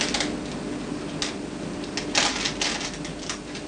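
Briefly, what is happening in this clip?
Plastic puzzle cube being twisted by hand: quick runs of clattering clicks as its layers turn, in four or five bursts with short pauses between, over a steady low hum.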